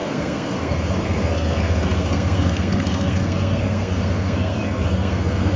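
Engine of a passing river ferry running with a steady low hum that grows louder about half a second in, over the wash of its wake. A faint high tone sweeps up and down about twice a second throughout.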